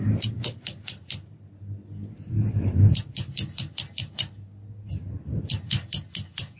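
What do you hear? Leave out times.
Flat screwdriver tip picking and scraping rust out of the rust-caked switch compartment of an angle grinder housing.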